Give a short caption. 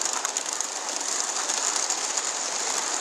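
G scale live steam locomotives running on a garden railway track.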